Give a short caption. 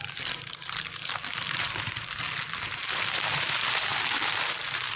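Thin plastic bags being crumpled and rustled continuously: a dense, uneven crinkling made of many fine crackles, high and hissy, swelling and easing a little from moment to moment.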